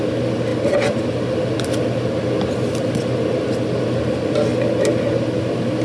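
Rigid plastic card holders handled and set down on a plastic tray: a few faint, scattered clicks and taps over a steady low room hum.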